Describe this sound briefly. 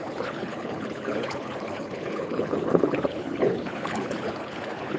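Water sloshing and splashing against the side of a drifting fishing boat. After a brief break.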